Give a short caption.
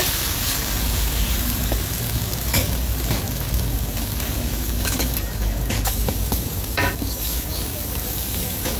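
Egg-and-shredded-cabbage omelette batter sizzling steadily on a hot flat steel griddle with melted butter, as a ladle spreads more batter onto the plate. A few sharp clicks of the ladle and spatula against the griddle.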